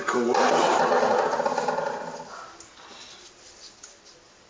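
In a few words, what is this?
hand file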